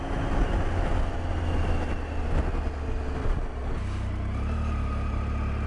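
Motorcycle running at road speed, with heavy wind buffeting on the rider's microphone. About four seconds in, the buffeting settles into a steadier low drone with a faint whine.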